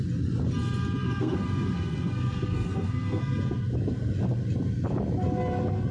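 Train running along the track with a steady rumble and clatter of wheels on rails. About half a second in, the locomotive's horn sounds for about three seconds, and a shorter, lower-pitched tone follows near the end.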